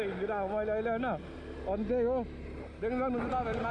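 A voice singing in drawn-out, wavering phrases over the steady low hum of a motorcycle underway.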